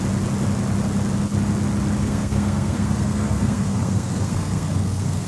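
Propeller aircraft's piston engines running with a steady, even drone, the sound of a bomber taxiing; one of its tones falls away about three and a half seconds in.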